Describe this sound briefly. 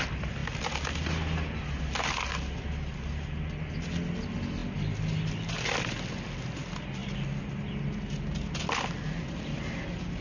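Hands crumbling and crushing lumps of dry cement in a plastic tub: gritty crunching and powder pouring through the fingers.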